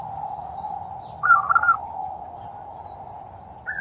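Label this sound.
spotted dove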